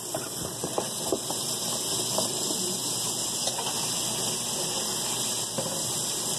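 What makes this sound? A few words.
frying butter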